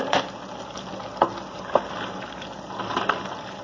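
A few light clicks and knocks of a spoon on a bowl and an aluminium cooking pot as margarine is scooped into a pot of noodles and vegetables, then faint stirring of the food near the end.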